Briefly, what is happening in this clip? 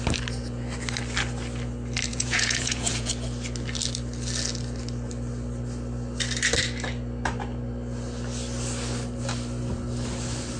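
A steady low machine hum with several fixed pitches.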